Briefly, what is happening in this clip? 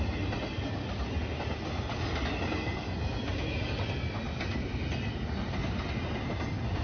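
Intermodal freight cars of a Florida East Coast Railway train rolling past close by: a loud, steady rumble of steel wheels on rail, with faint high-pitched squeals from the wheels.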